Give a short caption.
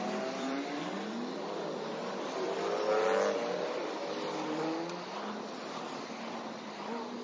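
Road traffic passing close by: cars driving past, their engine and tyre sound rising and falling in pitch.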